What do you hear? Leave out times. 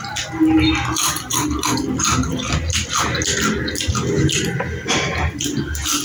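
Close-up eating of firm mango slices: repeated crisp crunching bites and chewing, mixed with wet mouth sounds, in quick irregular succession.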